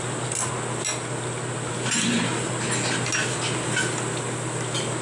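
A thin metal skewer clinks and scrapes against a nonstick frying pan while turning a murukku in hot oil: a run of sharp taps and one longer scrape about two seconds in, over a steady faint sizzle of the frying oil.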